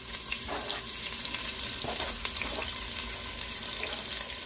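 Raw beef pieces sizzling as they drop into hot oil in a clay pot: a steady frying hiss with scattered crackles and a few sharper pops.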